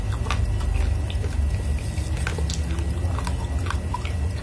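Raw red rice being chewed, the hard grains crunching as scattered sharp cracks at an uneven pace, over a low steady hum.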